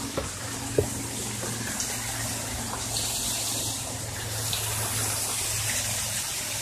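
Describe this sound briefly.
Steady hiss of water from a small waterfall and stream.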